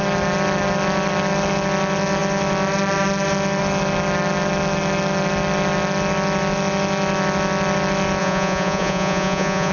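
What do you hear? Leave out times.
Multirotor drone's electric motors and propellers running as it hovers, picked up by its own onboard camera: a loud, steady hum of fixed pitch that wavers slightly now and then.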